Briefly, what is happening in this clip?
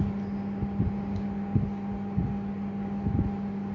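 A steady low mechanical hum with a fainter higher tone above it, and irregular dull thumps about a dozen times.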